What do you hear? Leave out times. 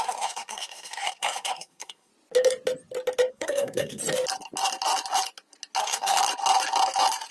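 Utility cutter knife blade cutting and scraping through the thin plastic of a soft-drink bottle.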